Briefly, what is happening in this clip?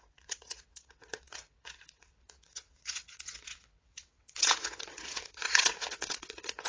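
Crinkling and rustling of die-cut flower stickers and paper handled by hand.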